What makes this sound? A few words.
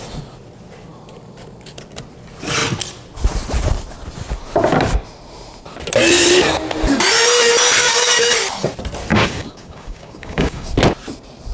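miter saw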